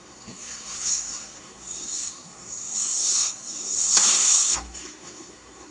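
A person blowing hard into a lawn tractor's fuel tank by mouth: a series of breathy rushes of air that grow longer and louder, the loudest about four seconds in, then stopping. The blowing pressurises the tank to test whether the fuel line to the pump is clogged.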